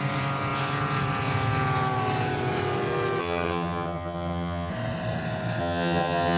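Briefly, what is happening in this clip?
JetCat turboprop of a 1:3-scale Grob G 120TP model aircraft in flight, driving a five-bladed propeller: a continuous turbine whine with propeller drone.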